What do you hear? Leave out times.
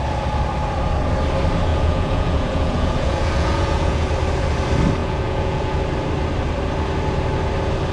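A car engine idling: a steady low hum with a few even, unchanging tones above it.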